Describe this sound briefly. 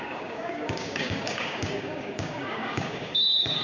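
Indoor volleyball rallies in a reverberant gym: the ball is struck and bounces on the hardwood, and players and spectators shout and call out throughout.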